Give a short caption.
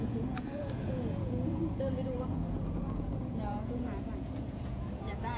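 People talking in Thai, over a steady low background rumble.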